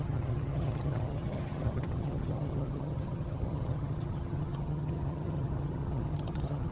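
Steady low road and tyre rumble inside the cabin of a moving Nissan Leaf stretch limousine, with no engine note from the electric drive. A few faint clicks near the end.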